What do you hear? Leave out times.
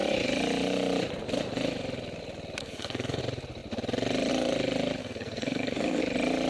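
KTM 450 dirt bike's single-cylinder four-stroke engine revving up and down with the throttle on a trail. Short bursts come first.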